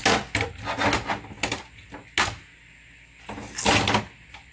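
Hard clicks and knocks of RC truck chassis parts being handled and fitted by hand: irregular taps through the first couple of seconds, a quiet stretch, then a louder cluster of knocks near the end.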